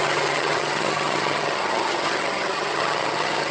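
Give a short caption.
Small engine running steadily, driving the pump that feeds the spray hose.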